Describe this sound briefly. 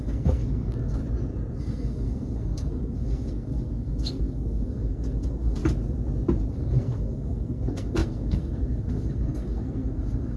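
Seawater sloshing and splashing against a sailboat's hull at anchor, with scattered knocks and clicks.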